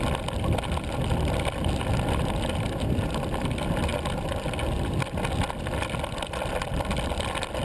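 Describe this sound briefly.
Yeti ASR5 mountain bike rolling fast down a dry dirt trail, with wind buffeting the handlebar camera's microphone as a steady low rumble and the bike rattling over bumps.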